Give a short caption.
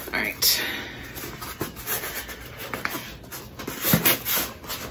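Cardboard subscription box being opened and handled: rustling and scraping of the flaps and paper.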